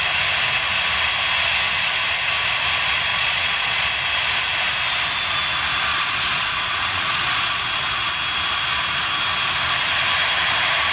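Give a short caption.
Business-jet turbofan engines running steadily at low power: an even whine with several high tones over a rushing noise.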